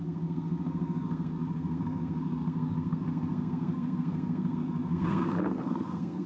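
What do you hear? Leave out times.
A click.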